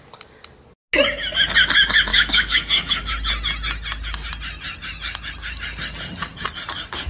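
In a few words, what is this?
laughter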